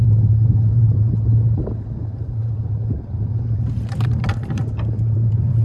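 A steady low engine hum, with a brief burst of clicking and rattling about four seconds in.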